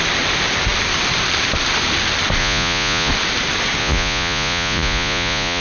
pohorje waterfall from above - walk along waterfall
walk upwards (binaural) around the waterfall